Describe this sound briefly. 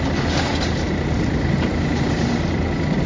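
JCB 3DX backhoe loader's diesel engine running steadily as the backhoe arm works through a gravel pile, with a faint steady high whine. A few short knocks sound through it.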